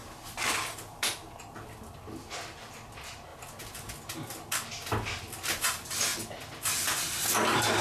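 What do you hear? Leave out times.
An adjustable wrench clicking and scraping on a washing machine's transit bolt and the plastic around it.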